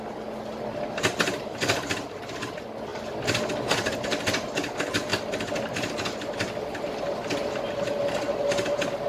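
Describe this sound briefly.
Scania K320IA bus running on the road, heard from the driver's seat.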